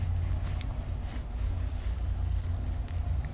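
Steady low hum with a few faint soft clicks. A woman's whisper begins just before the end.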